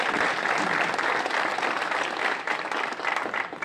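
Audience applauding, the clapping gradually fading away near the end.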